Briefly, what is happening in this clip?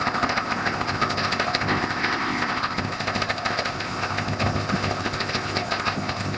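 Preet combine harvester running steadily at work, a constant engine drone with a high whine, as its unloading auger pours basmati paddy into a trolley with a grainy rushing hiss.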